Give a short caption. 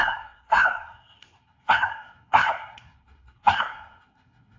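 Beagle barking repeatedly: about sixteen short, sharp barks at an uneven pace.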